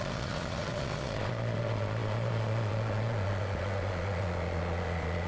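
Ducati Panigale 1299 R Final Edition's V-twin engine running at a steady cruise, its note holding at a constant pitch.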